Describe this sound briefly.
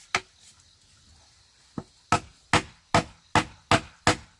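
Hard hollow knocks of bamboo on bamboo as rungs are fitted into holed bamboo chair legs.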